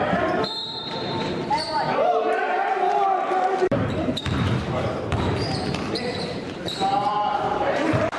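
Indoor basketball game: a basketball bouncing on the gym floor among voices, echoing in a large hall.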